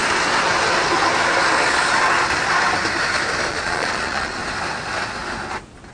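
Hornby OO gauge Class 101 DMU model running on track, its motor and wheels giving a steady whirring rush that slowly fades as it draws away, then drops off suddenly near the end.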